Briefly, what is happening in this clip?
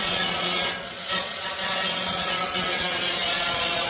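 Electric angle grinder running.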